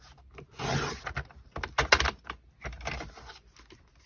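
A sliding paper trimmer's cutting head pushed along its rail, slicing through card stock. It makes a few short scraping rasps and a cluster of sharp clicks about two seconds in.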